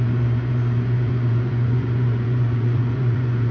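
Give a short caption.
Steady low electrical-mechanical hum of shop equipment at an open machine control cabinet, unchanging throughout.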